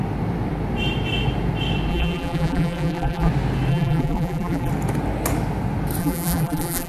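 Metal choker necklaces clinking and jingling as they are handled and moved through a pile of jewellery, over a steady low background rumble. A few short high chirps come about half a second in.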